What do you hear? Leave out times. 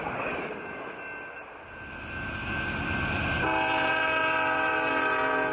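Diesel locomotive horn sounding for a level crossing: a short blast and a longer one that falls in pitch as it ends.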